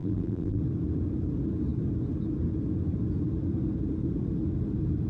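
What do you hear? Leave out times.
Steady low cabin rumble inside a Boeing 737-700 descending on approach: engine and airflow noise heard through the fuselage at a window seat.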